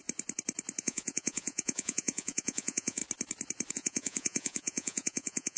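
Mechanical stopwatch ticking fast and evenly, about ten ticks a second.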